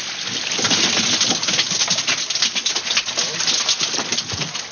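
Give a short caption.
Sea water splashing and streaming off a gillnet as it is hauled over a small boat's gunwale and fish are picked out, with many small knocks and clatters throughout.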